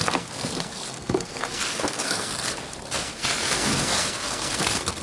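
White tissue wrapping paper rustling and crinkling as a wrapped bag is lifted out of a cardboard box. The sound grows louder about halfway through.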